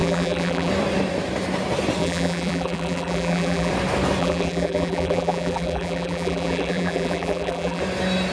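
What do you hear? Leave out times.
Union Pacific freight train's covered hopper cars rolling past at speed: a continuous loud rumble with the wheels clicking over the rail joints and a steady low hum underneath.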